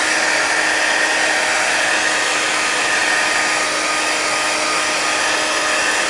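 Marvy embossing heat gun blowing steadily, its small fan motor running with an even whir, as it is passed over plastic wrap to shrink and seal it onto a box.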